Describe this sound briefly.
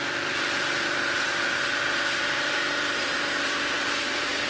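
Cylinder-head resurfacing machine running a steady pass across a Volvo 240 aluminium cylinder head: an even motor whine over a constant hiss of cutting and coolant spray, as the welded, corrosion-damaged deck is machined flat.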